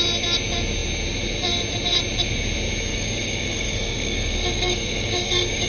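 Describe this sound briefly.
Handheld rotary tool running at a steady high whine, its small grinding bit scratching lightly and unevenly as it is pressed gently against a thin piece to grind it thinner.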